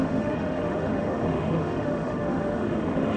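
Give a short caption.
Tram running on its rails, heard from on board: a steady rumble of wheels on track with a motor whine whose pitch slides as the tram changes speed.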